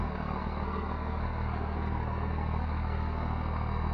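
A 12-valve Cummins diesel engine idling steadily, a low even drone that comes in abruptly.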